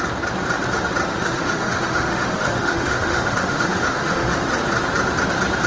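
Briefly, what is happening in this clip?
A small motor running steadily, with a thin high whine and a fast, light ticking.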